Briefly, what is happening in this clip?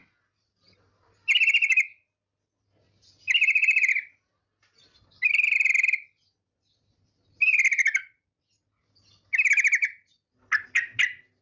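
Yellow-vented bulbul calling loudly.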